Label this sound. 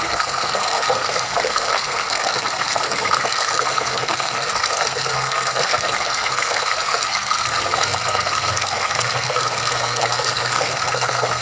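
stream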